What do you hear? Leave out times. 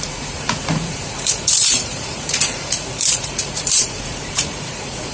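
Dried yellow noodle blocks being broken apart by hand: a scattering of sharp, brittle crackles and snaps.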